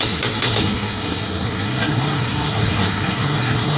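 Hino FM 260 TI truck's diesel engine running steadily, powering the truck-mounted loader crane as it lifts a concrete pile. A quick run of sharp clicks comes in the first second, and another click about two seconds in.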